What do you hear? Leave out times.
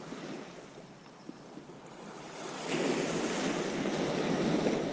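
Small waves washing onto a sand-and-pebble beach, swelling and falling away several times, with wind on the microphone.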